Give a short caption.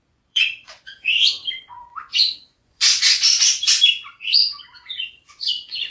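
Budgerigar chattering.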